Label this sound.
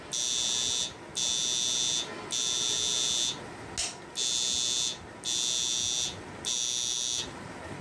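buzzer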